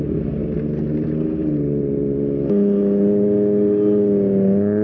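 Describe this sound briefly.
Yamaha MT-09's inline-three engine running through a Yoshimura R55 slip-on exhaust while riding. The exhaust note holds fairly steady with several abrupt pitch steps at gear changes.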